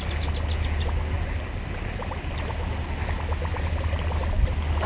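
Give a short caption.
Water ambience around a small fishing boat.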